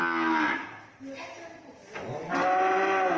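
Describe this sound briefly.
Cattle mooing.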